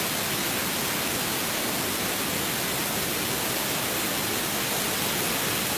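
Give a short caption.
Waterfalls pouring down a rock face close by: a loud, steady, even rush of falling water that does not change.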